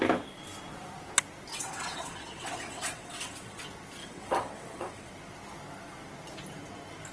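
Water dripping and trickling from a sieve of freshly rinsed poha (flattened rice), with the small wet clatter of the sieve being handled. A loud knock comes just after the start, and a sharp click about a second in.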